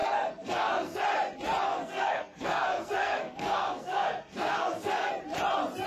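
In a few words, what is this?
crowd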